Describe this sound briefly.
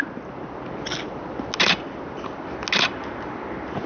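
Canon Rebel T7i DSLR shutter firing single frames: a faint click.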